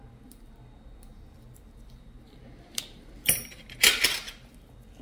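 Small metal objects clinking and clattering: a sharp click about two and a half seconds in, then two louder, short clattering bursts about a second later.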